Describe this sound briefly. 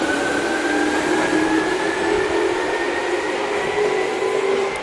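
Tokyu 8500 series field-chopper-controlled electric train accelerating: its traction motor whine climbs steadily in pitch over a lower hum and rail noise.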